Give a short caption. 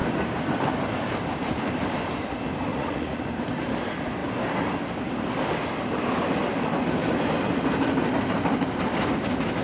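Double-stack intermodal container train rolling past: a steady rumble and clatter of steel wheels on rail, with occasional clicks as the wheels cross rail joints.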